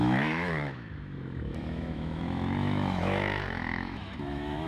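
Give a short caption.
Dirt bike engines running.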